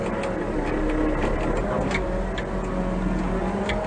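Diesel engine of an old Manitou telehandler running steadily, heard from the cab, its pitch drifting slightly, with occasional light clicks and rattles.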